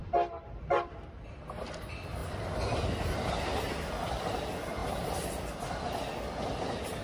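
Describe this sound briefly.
Amtrak Pacific Surfliner train sounding four short horn toots.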